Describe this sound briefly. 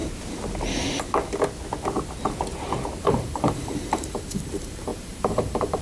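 Plastic wiring connectors and wire looms being handled and pushed onto a washing machine's display circuit board.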